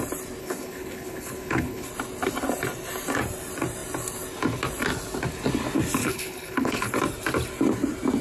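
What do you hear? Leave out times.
Garden pressure sprayer rinsing the plastic detergent-drawer housing of a washing machine: water spray hissing and spattering, with many irregular sharp clicks and taps against the plastic.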